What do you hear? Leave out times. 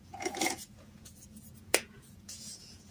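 Scattered small clicks and light rustles.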